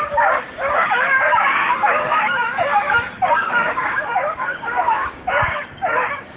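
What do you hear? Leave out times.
Hunting beagles giving tongue in high, yelping cries as they run a hare.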